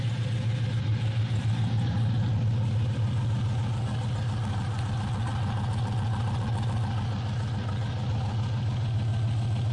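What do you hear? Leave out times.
GM LS1 5.7-litre V8, freshly swapped into a Datsun 240Z and on its first run, idling steadily with no revving.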